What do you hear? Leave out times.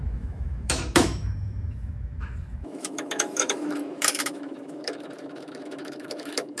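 Metal clicks and clinks as a SawStop table saw's blade is taken off: the arbor nut and washer are worked loose and the blade lifted off the arbor.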